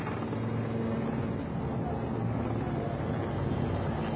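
Helicopter flying low overhead, its rotor and engine making a loud, steady drone with a low hum.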